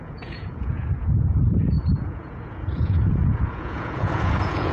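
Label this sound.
wind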